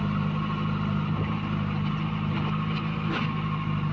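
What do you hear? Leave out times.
JCB 3DX backhoe loader's diesel engine running under load as the front bucket pushes and scoops soil.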